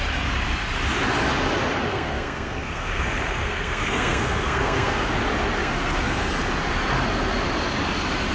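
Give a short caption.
Jaguar XJ6 straight-six engine running steadily with the bonnet open.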